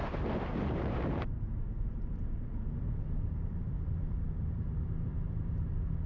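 Wind buffeting the microphone of a camera held out of a moving car's window, cutting off abruptly about a second in. After that comes the car's steady low driving hum of engine and tyres on the road.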